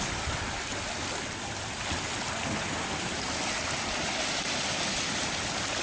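Small lake waves lapping at the shore with wind on the microphone: a steady hiss with a low, fluttering rumble.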